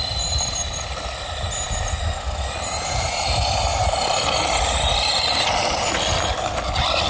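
Electric motor of a 1:10-scale Carson Mega Duster RC monster truck whining as it drives fast on asphalt, its pitch rising and falling with the throttle. It gets louder from about seven seconds in, as the truck comes close.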